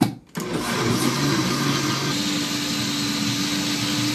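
Glass-jar countertop blender switched on and running, grinding grated coconut pulp with water to make a second pressing of coconut milk. A click comes just before the motor starts, and the motor's hum steps up in pitch about two seconds in.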